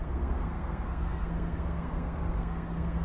essen, old catholic church, bells
and the next one.
those bells are not iron, which is rare to find in Germany.
Projekt - Klangpromenade Essen - topographic field recordings and social ambiences